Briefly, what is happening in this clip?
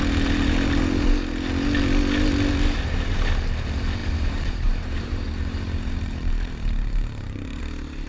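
Yamaha Raptor 250 quad's single-cylinder four-stroke engine revving hard under race load, its pitch climbing and falling, with the throttle shut off briefly a few times. A low wind rumble on the helmet microphone runs underneath.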